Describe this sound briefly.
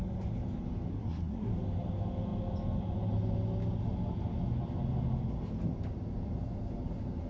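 Hess Swisstrolley 4 articulated trolleybus running on electric power from its overhead wires: the electric traction drive whines in pitch that slowly rises and falls as the bus speeds up and slows, over a steady low rumble of the ride, with scattered short rattles and clicks.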